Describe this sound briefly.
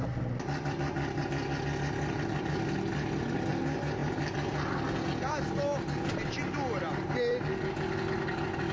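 Audi TT's engine idling steadily, heard from inside its cabin.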